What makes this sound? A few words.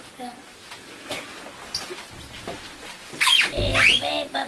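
child voice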